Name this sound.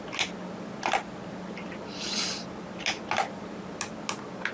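computer mouse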